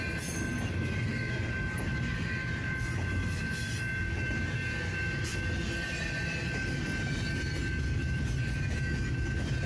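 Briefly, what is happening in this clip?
Union Pacific freight train rolling through a grade crossing: a loud, steady rumble of railcars with wheels clattering and clanking over the rails and a steady high-pitched tone over it.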